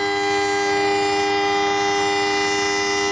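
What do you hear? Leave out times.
Two long blasts of an Indonesian diesel locomotive's horn (the Semboyan 35 horn signal), each a steady chord of several notes.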